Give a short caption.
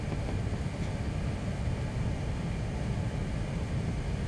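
Cabin noise of an Airbus A380 taxiing: a steady low rumble from its Rolls-Royce Trent 900 engines and the cabin air.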